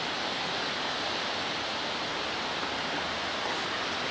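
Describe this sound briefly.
Steady rushing of a waterfall, an even hiss of falling water.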